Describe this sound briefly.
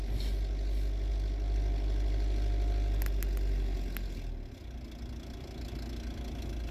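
Engine and road noise heard from inside a moving vehicle.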